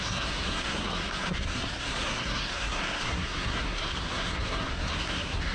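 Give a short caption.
A mountain bike being ridden: steady wind rush on an action camera's microphone with rolling noise, and scattered knocks and rattles from the bike as it goes over bumps.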